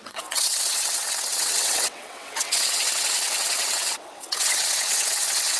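Steel kitchen-knife blade held flat and scrubbed back and forth on a wet whetstone, a gritty scraping in three long spells with short pauses between. The flat face is being ground down to bring the hard steel core (hagane) back out to the edge.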